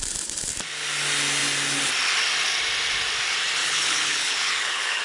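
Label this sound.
hammer and welder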